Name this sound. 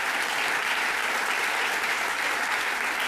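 applause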